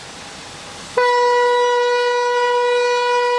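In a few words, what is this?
diesel locomotive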